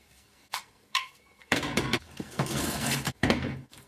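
Cardboard box being slit and pulled open: a click about a second in, then a long stretch of cardboard scraping and rustling starting a little under two seconds in, with a shorter burst near the end.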